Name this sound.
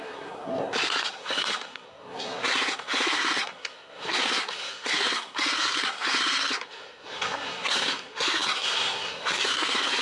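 airsoft gun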